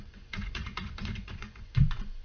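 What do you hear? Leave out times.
Typing on a computer keyboard: faint, irregular runs of key clicks with short pauses between them.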